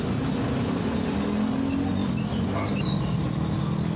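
A motor running steadily with a low, slightly wavering hum.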